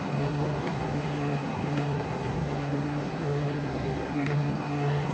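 Refrigeration condensing-unit fans running with a steady whir, under a low hum that swells and fades about once a second. The compressor itself is stopped, most likely tripped on its internal thermal overload.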